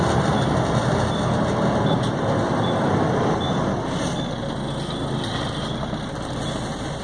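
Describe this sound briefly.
Volvo B7TL double-decker bus's 7.3-litre diesel engine and ZF gearbox running on the move.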